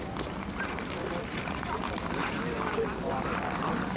Aachener Weiher Köln
11.01.2009 15:00 Aachener Weiher: Eis, Schlittschuhläufer / little pond, ice, skater
11 January 2009